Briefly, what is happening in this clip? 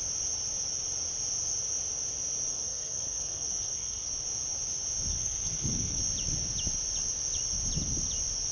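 Insects calling in a steady, high-pitched buzzing chorus that never breaks.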